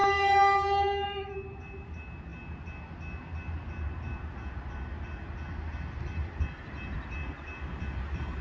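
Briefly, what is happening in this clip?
Horn of a Metrolink Arrow Stadler FLIRT diesel multiple unit sounding the grade-crossing signal: two long blasts, a short one.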